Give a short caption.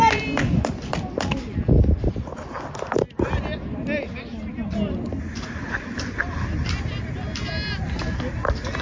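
Untranscribed voices of people talking and calling out.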